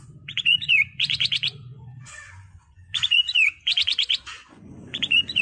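Ruby-throated bulbul (kutilang emas) singing loud, clear repeated phrases. Each phrase is a slurred whistled note followed by a fast run of about five notes, three times over.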